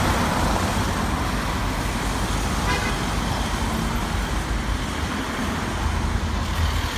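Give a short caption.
Road traffic: cars passing along a street, the rumble swelling and easing as they go by.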